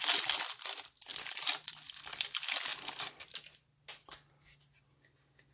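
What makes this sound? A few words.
card pack wrapper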